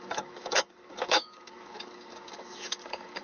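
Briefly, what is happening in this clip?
Small clicks and taps of a glass tabletop being lowered and settled onto a metal desk frame fitted with stick-on bumpers.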